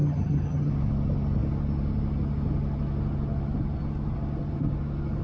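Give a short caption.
Kenworth W900 semi truck's diesel engine running steadily at cruising speed, heard from inside the cab.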